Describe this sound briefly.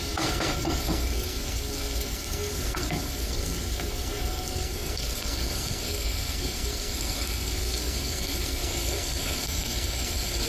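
Diced bell peppers and onion sizzling in butter and oil in a nonstick frying pan, stirred with a wooden spoon.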